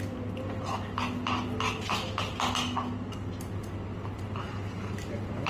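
A thin metal utensil clicking and tapping against a bowl and ceramic plates as minced fish is scooped and spread, a quick run of taps about a second in and one more near the end. A steady low hum lies underneath.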